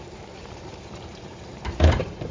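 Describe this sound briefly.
Chicken in tomato-chilli sauce simmering in a stainless steel skillet, a steady bubbling.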